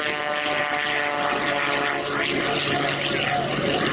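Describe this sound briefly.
Aerobatic biplane's piston engine and propeller running at high power during a low pass.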